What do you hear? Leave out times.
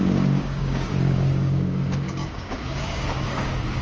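Diesel train passing slowly.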